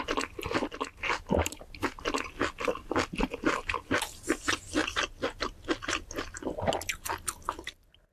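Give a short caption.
Close-miked eating sounds.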